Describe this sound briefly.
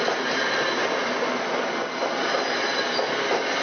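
SEPTA commuter train of Comet coaches approaching and running past close by: a rising rush of wheels on rail that settles into a steady, loud rumble with clickety-clack over the rail joints.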